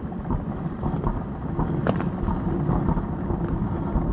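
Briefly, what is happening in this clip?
Steady rumble of road and wind noise picked up by a handlebar-mounted Cycliq bike camera on a moving bicycle.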